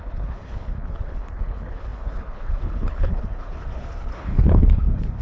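Wind buffeting the microphone on a moving motorbike: a steady low rumble, with a louder gust about four and a half seconds in.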